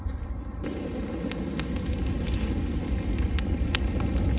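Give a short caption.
Wood campfire burning, crackling with many small pops and snaps.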